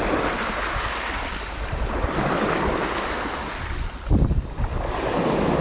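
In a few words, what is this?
waves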